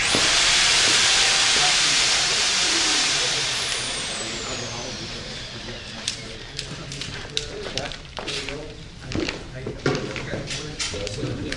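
A small high-speed motor starts with a loud hiss and runs for about three seconds. It then winds down, its high whine falling steadily in pitch over the next three seconds as the hiss fades.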